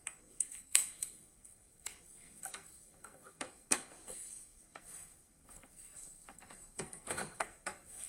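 Screwdriver and fingers clicking and tapping against the metal case and power supply board of an opened satellite set-top box as its fixing screw and nut are undone. The clicks are irregular, the sharpest about a second in, with a quick run of them near the end.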